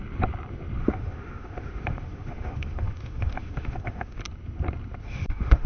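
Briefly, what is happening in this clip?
Skis sliding over packed snow at speed, with wind rushing across the action camera's microphone and scattered sharp clicks and knocks all the way through.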